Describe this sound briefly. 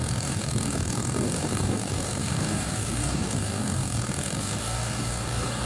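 Tractor-type diesel engine running steadily at close range.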